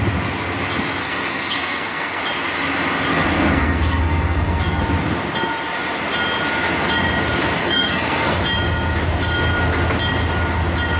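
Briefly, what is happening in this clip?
Alco C-424 diesel locomotive's engine running as it hauls a passenger train slowly toward and past, a steady low drone throughout.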